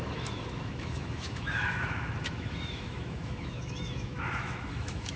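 Two short, harsh calls from long-tailed macaques, about two and a half seconds apart, over a steady low rumble, with small birds chirping repeatedly.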